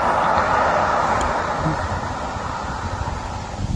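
A vehicle driving past on the road, its tyre and engine noise a steady rush that fades away over a few seconds.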